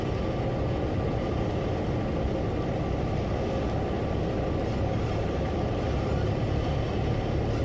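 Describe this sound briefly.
A light single-engine aircraft's piston engine and propeller droning steadily, heard from inside the cockpit along with airflow noise during a short-field landing.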